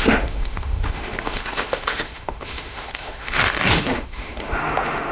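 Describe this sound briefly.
Cardboard packaging being handled.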